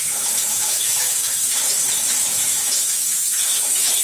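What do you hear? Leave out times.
Steady stream of tap water pouring into a stainless steel basin, splashing over hands that rub and rinse an eel under the flow.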